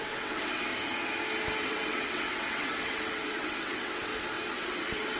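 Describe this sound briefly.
Hair dryer blowing steadily, an even rushing noise with a steady hum, with a vacuum cleaner running in the background.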